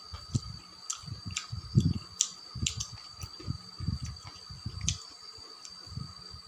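Close-miked chewing and wet mouth sounds of a person eating a meal of rice, greens and cucumber, in irregular bursts with sharp smacks and clicks. A steady, high-pitched insect chirr runs underneath.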